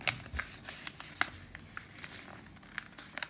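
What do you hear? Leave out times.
A sheet of white paper rustling and crinkling as it is lifted, folded over and pressed flat by hand, with a few sharp crackles.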